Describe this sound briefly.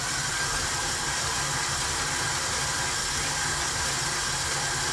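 Electric stand mixer running with a steady whirring whine.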